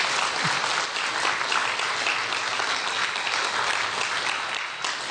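An audience applauding: dense, steady clapping from many hands, easing off a little near the end.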